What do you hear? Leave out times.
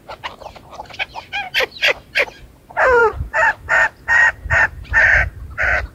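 Chukar partridges calling.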